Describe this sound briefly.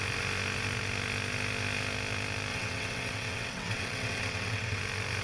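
Honda-clone single-cylinder four-stroke go-kart engine running under load at speed, heard from the driver's seat. Its pitch rises and falls gently with throttle on the straights and through the turns of the oval.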